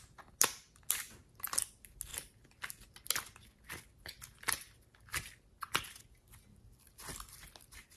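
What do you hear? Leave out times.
Glossy pink glitter slime being pressed, squeezed and stretched by hand, giving runs of sticky clicking and crackling pops. There are two long busy stretches with a few single clicks between them.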